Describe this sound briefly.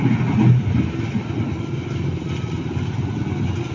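Wheel loader's diesel engine running under load as it tips a bucket of crushed ballast stone into a railway hopper wagon.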